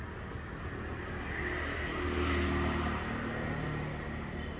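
A motor vehicle driving past, its engine and road noise growing louder to a peak about halfway through, then fading away.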